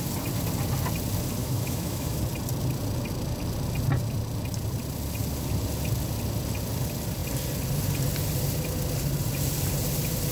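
Steady low rumble of a car driving, heard from inside the cabin, with faint scattered light ticks and a single sharp knock about three and a half seconds in.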